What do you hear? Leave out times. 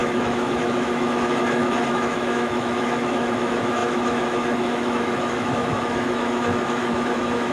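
Metal lathe running a long cutting pass with a carbide tool on a large shaft's bearing journal. It makes a steady hum with several held tones over an even hiss, unchanging throughout.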